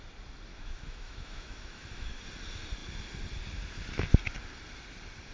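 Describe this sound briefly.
Ocean surf breaking and washing against a rocky shore, with wind buffeting the microphone.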